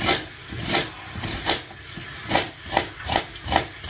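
Kitchen knife slicing onion on a cutting board: about eight sharp knocks of the blade on the board, roughly two a second at an uneven pace.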